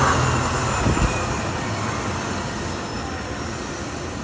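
City street traffic: a motor vehicle's engine rumble passing close and fading over the first couple of seconds, then a steady, quieter traffic hum.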